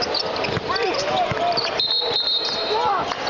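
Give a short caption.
Basketball game sound in a gym: a ball bouncing on the hardwood court amid a steady chatter of players' and spectators' voices. Several brief high-pitched squeaks come through now and then.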